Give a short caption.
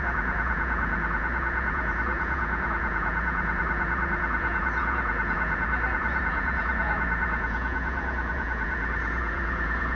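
TTC subway car's telemetry data signal leaking onto the passenger PA speakers: a steady stream of harsh data tones with a low hum beneath.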